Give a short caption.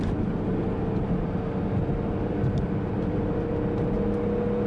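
BMW E46 M3's 3.2-litre straight-six engine cruising, heard from inside the cabin.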